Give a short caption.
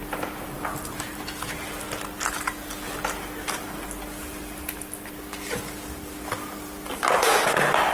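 Small clicks and rattles from a clear plastic parts box and small tools being handled on a cluttered worktable.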